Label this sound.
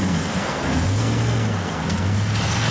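car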